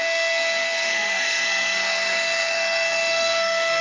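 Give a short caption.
Rotary tool serving as the spindle of a homemade CNC router, running at high speed with a steady high whine over grinding cutting noise as its bit mills an aluminium plate under water. Faint low tones rise and fall several times underneath as the machine's axes move.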